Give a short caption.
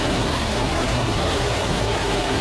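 Loud, steady running noise of an old passenger coach at speed, its worn Görlitz V bogies rumbling and rattling over uneven jointed track, with wind rushing in at the window. The uploader puts the heavy rattle down to the brake gear bouncing on bogies long overdue for overhaul.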